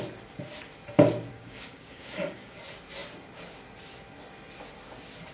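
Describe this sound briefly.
Flat paintbrush stroking sealer onto a decoupaged wooden board: soft rubbing of bristles on wood.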